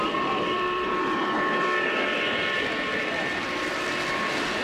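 O-gauge model trains rolling past on three-rail track, a steady rumble of wheels on the rails, with a few steady high tones held over the first three seconds or so, amid crowd chatter.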